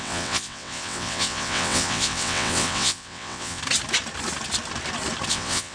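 Blackstone stationary oil engine running, its heavy flywheels turning, with repeated sharp clicks over a steady mechanical clatter.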